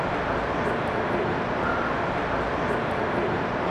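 Steady city street noise, a constant rumble of traffic between buildings, with a faint brief high tone about one and a half seconds in.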